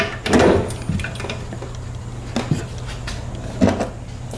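A few separate knocks and clinks of tools and metal parts being handled, the loudest about half a second in and another near the end, over a steady low hum.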